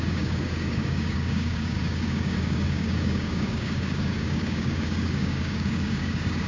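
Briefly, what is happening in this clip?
Evektor SportStar light-sport aircraft's Rotax 912 four-cylinder engine and propeller in cruise flight, a steady, even drone with a constant hiss over it, heard from inside the cockpit.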